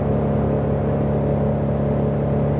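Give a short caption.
Heavy machinery engine running steadily, an even drone that does not change.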